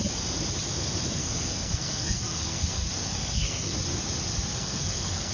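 Forest ambience: a steady high insect drone runs throughout, with two short high calls, one right at the start and another about four seconds later, over a low rumble.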